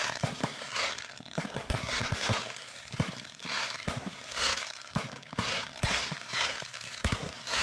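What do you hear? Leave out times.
Fireworks display: aerial shells launching and bursting in a dense, overlapping run of rapid bangs.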